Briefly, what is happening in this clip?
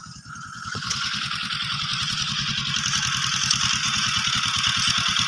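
Two-wheel hand tractor's engine running steadily under load as it pulls cage wheels through wet rice-field mud.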